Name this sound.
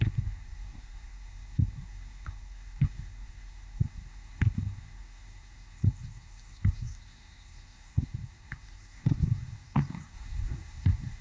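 football kick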